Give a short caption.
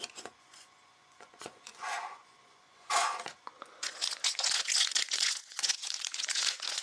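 Foil trading-card pack wrapper being torn open and crinkled.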